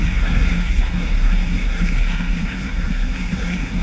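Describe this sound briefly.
Water rushing steadily along the hull of a sailboat under sail, with wind blowing on the microphone.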